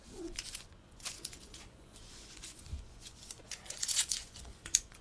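Foil trading-card pack wrapper crinkling and tearing as it is handled and ripped open, in several short crackly bursts, the loudest about three and a half seconds in.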